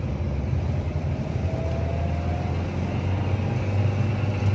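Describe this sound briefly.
The 2024 Kia Sportage Hybrid's petrol engine under load while accelerating uphill, heard from inside the cabin as a steady low drone with a faint higher tone above it. This is the constant, horrible noise the car makes only while the engine is pulling, and it stops when acceleration eases.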